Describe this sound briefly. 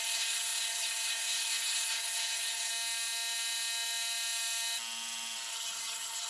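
Small electric mini drill whining steadily as it spins a 0.8 mm aluminium tube in its chuck against a sanding sponge.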